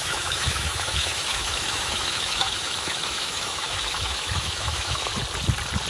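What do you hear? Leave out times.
A whole fish sizzling loudly as it goes into a wok of hot oil and deep-fries.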